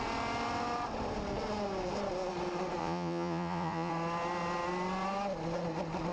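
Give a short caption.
Vortex RVXX 125 cc two-stroke engine of a Tonykart KZ2 shifter kart at racing speed, heard onboard, its revs climbing and dropping over and over through the corners of a lap.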